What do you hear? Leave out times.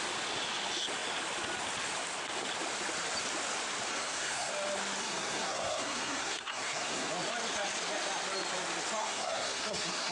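Shallow river running over rocks, a steady rush of water.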